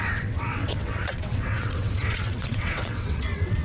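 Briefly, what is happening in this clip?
Crows cawing, a string of short calls.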